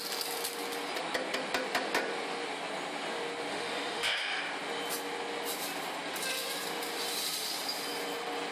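Small scrap metal pieces clinking into a stainless steel jug, then rattling as they are poured from the jug into the crucible of an induction melting furnace near the end, over a steady mechanical hum.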